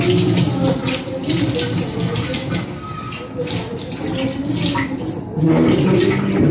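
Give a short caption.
Water running steadily from a tap.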